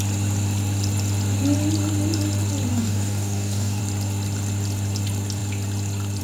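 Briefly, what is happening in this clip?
Water running from a tap into a washbasin, over a steady low hum with a few faint wavering notes.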